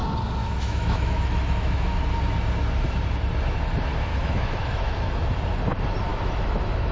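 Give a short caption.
Union Pacific freight train running at speed, heard from a vehicle pacing alongside: a steady low rumble with a steady high whine.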